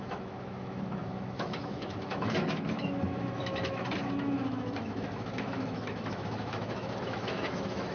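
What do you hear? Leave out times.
Kobelco crawler excavator's diesel engine running steadily under hydraulic load as its bucket digs through rocky soil, with frequent knocks and clatter of stones against the bucket.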